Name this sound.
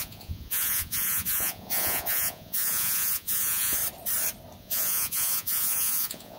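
spray paint can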